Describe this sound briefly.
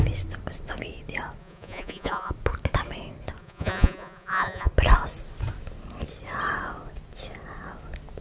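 A woman whispering close to the microphone, with small clicks between phrases.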